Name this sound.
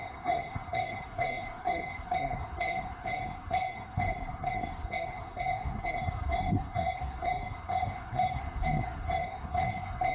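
level crossing bell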